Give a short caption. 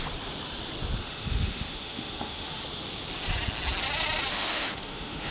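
Open-water ambience around a kayak: a steady hiss with a few soft knocks.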